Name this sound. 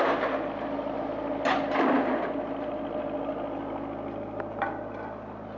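excavator engine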